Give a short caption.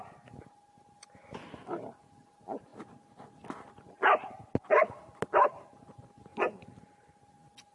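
A dog barking in short, sharp barks during play with another dog.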